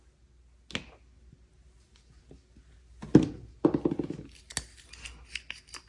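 Small clicks and knocks of nail-art tools being handled on a silicone mat: a sharp click as a clear stamper is set down, another about a second later, a louder knock-and-rattle a little over three seconds in, then light ticking as a nail polish bottle is picked up and opened.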